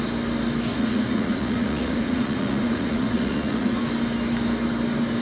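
A steady low hum with an even hiss behind it, like a running appliance or fan.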